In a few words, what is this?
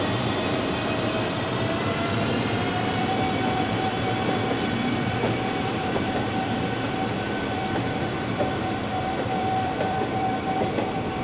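freight train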